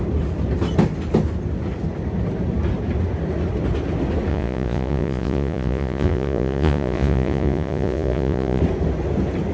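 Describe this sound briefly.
An old rail car running along the track: a steady low rumble with irregular clicks and clacks of the wheels over rail joints.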